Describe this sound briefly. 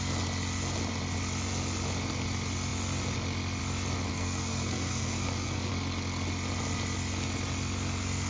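Backpack brush cutter's petrol engine running steadily while the cutting head sweeps through tall grass.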